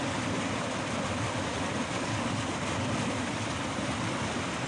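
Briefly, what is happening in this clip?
Fast, turbulent water rushing and churning against a brick channel wall, a steady, even rush of white water.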